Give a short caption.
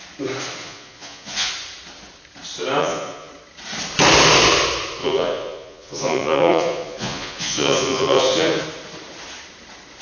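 A roundhouse kick landing on a handheld kick shield.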